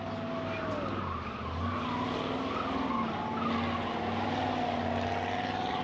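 Monster truck engine running hard as the truck drives around a paved lot, its pitch rising and falling with the throttle. A higher wavering whine runs over the engine note.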